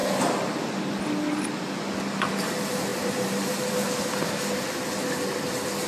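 Steady mechanical hum with a hiss, typical of an automatic pipe-cutting machine running between cuts, with one short click about two seconds in.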